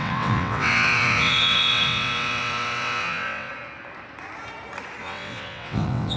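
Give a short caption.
Basketball game in a gym: a ball bouncing on the hardwood floor amid players' and spectators' voices.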